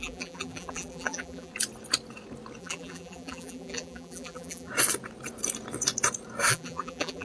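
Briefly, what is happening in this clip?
Close-miked eating of spicy braised fish: chewing, with chopsticks picking and scraping in the bowl, making many small sharp clicks throughout.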